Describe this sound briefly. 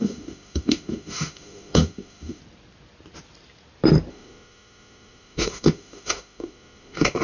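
Small screwdriver clicking and scraping on the little metal gear wheels and chassis of a vintage Fleischmann HO locomotive's gear train while prying at a gear wheel's retaining clip. Light, scattered clicks.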